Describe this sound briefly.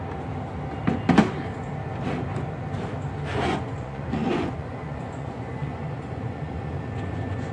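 Handling noise from plugging a USB cable into the back of a DVR.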